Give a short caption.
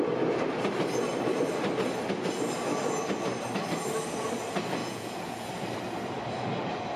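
An Izuhakone Railway Sunzu Line electric train passes over the level crossing, its wheels clattering on the rails, while the crossing's warning bell rings steadily.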